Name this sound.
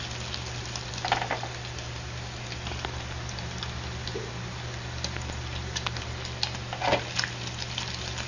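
frying sausages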